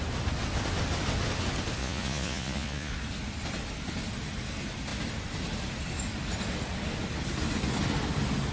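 Toy train passenger carriages rolling along a plastic track close by, giving a loud, steady rumbling clatter that cuts off suddenly near the end.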